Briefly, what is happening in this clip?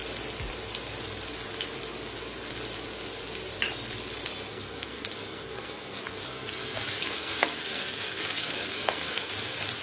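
Chopped onion frying in ghee with cumin seeds in a steel kadhai.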